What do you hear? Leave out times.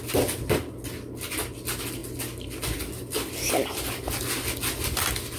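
Chewing and lip-smacking while eating a sauced chicken wing by hand: a string of small wet clicks and smacks.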